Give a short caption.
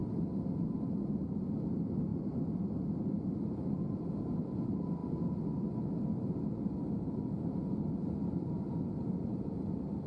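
Airbus A321 cabin noise on the takeoff roll.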